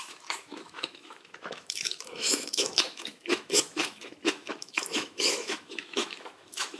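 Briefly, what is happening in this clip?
Crunchy food being chewed close to the microphone: dense, irregular crunches and bites.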